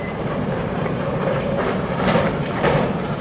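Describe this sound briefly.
Heritage electric tram running along street track: a low rumble with several sharp clacks of the wheels over the rails.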